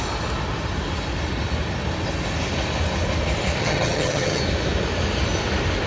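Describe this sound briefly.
Freight train cars rolling past on the rails.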